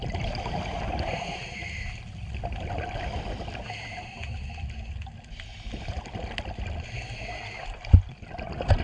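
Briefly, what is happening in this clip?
Scuba diver breathing through a regulator underwater.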